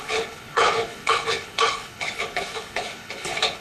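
Metal spoon scraping and clinking against a can and a small stainless saucepan as stew is spooned out, a couple of short ringing clinks a second, the loudest about a second in.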